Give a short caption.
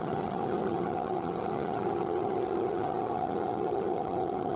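Mitsubishi Fuso heavy truck's diesel engine labouring uphill at a steady pitch, a sustained drone.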